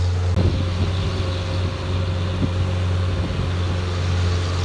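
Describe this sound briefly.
A motor vehicle's engine running steadily under way, heard from aboard.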